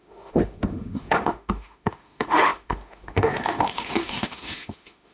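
A cardboard trading-card box handled on a tabletop: a series of irregular knocks and taps, then a stretch of tearing and rustling as the box is opened, about three and a half seconds in.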